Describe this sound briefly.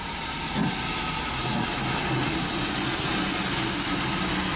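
GWR Manor class 4-6-0 steam locomotive hissing steam, with its cylinder drain cocks venting.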